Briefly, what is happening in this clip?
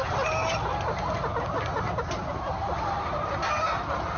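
A flock of chickens clucking, many short calls overlapping, over a steady low hum, with a few sharp clicks.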